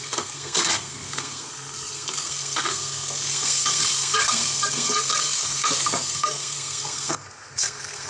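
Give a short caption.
A metal spoon scraping and knocking against an aluminium pot as a tomato and curd biriyani masala is sautéed, sizzling while it cooks. The scrapes come irregularly all through, over a steady low hum.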